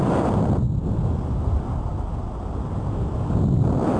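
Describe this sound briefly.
Wind buffeting a camera microphone: a loud, low, rushing rumble that comes in gusts, with several brief lulls.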